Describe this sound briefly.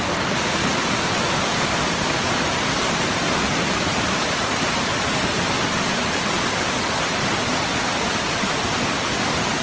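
Fast creek water rushing over rocks in whitewater rapids, a loud steady rush.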